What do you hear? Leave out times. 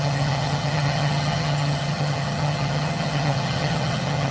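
ISEKI rice combine harvester running steadily as it harvests.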